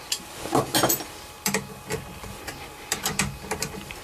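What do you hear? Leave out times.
Irregular small metal clicks and clinks of terminal nuts, washers and wire connectors being handled and fitted onto the terminals of a pre-engaged starter motor solenoid.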